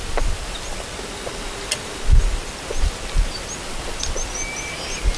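Outdoor ambience with a few short, high bird chirps about three and a half to four and a half seconds in, and several dull low thumps earlier on.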